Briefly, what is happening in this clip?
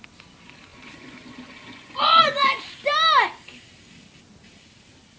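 A child's voice making wordless sounds.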